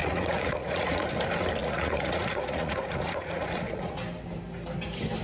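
Light clicks and rattles of ice and plastic, about two a second, from a tall plastic cup of iced ade as its dome lid is worked on and pressed down. The clicks die away after about three and a half seconds. A steady low hum sits beneath.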